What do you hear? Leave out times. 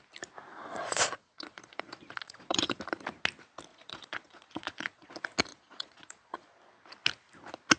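Close-miked chewing and crunching of a chocolate spoon coated in chocolate pudding: a quick, dense run of small crisp crunches.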